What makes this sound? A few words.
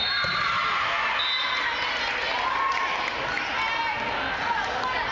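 volleyball game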